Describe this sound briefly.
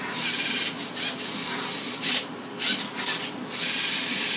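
Lego Mindstorms NXT MindCuber robot at work on a Rubik's cube.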